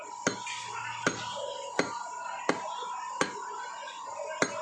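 Butcher's cleaver chopping beef fat on a wooden log chopping block: about six sharp chops, spaced a little under a second apart.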